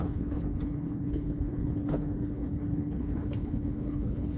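A steady low mechanical hum with one constant tone, and a few faint light clicks.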